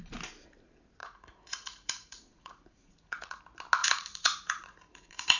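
Cooked shrimp being peeled by hand, the shell crackling in short bursts, then bitten and chewed close to the microphone.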